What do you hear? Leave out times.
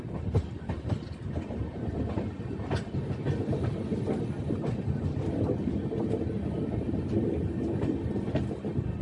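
Running noise of an Indian Railways express coach heard at its open door: a steady wheel-on-rail rumble with scattered sharp clicks.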